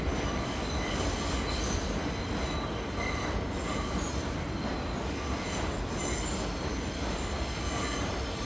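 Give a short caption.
1984 Kawasaki-built R62 New York City subway train pulling into an underground station and running past at close range: a loud, steady rumble of wheels on rail, with high metallic wheel squeal ringing on and off throughout.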